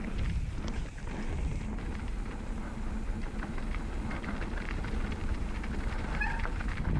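Mountain bike ridden down a dirt trail: tyres rolling and crunching over dirt and gravel, with the bike rattling and clicking over bumps. A brief squeak about six and a half seconds in.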